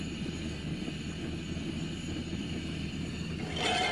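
Coleman propane camp stove burner running with a steady rushing hiss. Near the end a metal frying pan clatters and rings as it is set onto the burner grate.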